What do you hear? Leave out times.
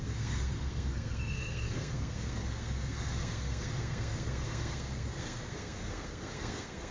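Bangkok river taxi boat under way: its engine runs with a loud low drone while water rushes and splashes along the hull and wind buffets the microphone.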